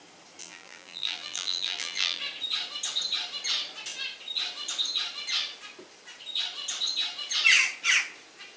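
Western jackdaws calling: a rapid, chattering run of short harsh calls starts about a second in. It ends with two louder calls that slide down in pitch near the end.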